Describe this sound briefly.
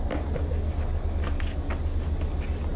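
Handling sounds of a Blu-ray steelbook and its paper inserts: scattered clicks and clacks as a disc is set back in and the metal case is closed.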